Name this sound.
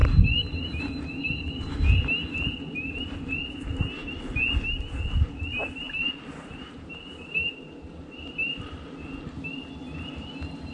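diesel heater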